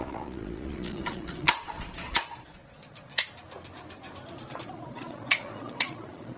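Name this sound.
wrench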